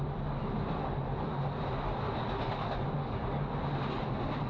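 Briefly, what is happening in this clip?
Diesel railcar running along the line.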